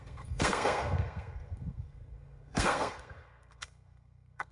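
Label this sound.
shotgun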